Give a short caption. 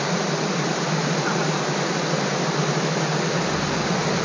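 Small mountain creek rushing and splashing over rock ledges and little cascades: a steady, even rush of water.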